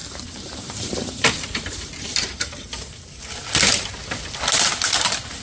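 Branches and brush being handled for firewood, with scattered sharp cracks and clicks of wood. The loudest are a cluster about three and a half to four and a half seconds in.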